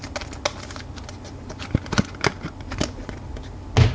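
Scattered light clicks and taps of trading cards and packaging being handled on a table, with one sharp knock about three and a half seconds in.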